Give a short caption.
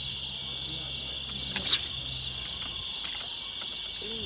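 Steady high insect chorus, cricket-like.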